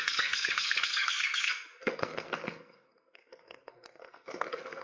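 Soft spiky rubber squeeze toy squeaking as thumbs press and squeeze it, in three bouts: a long one of about two seconds, a short one just after, and another near the end.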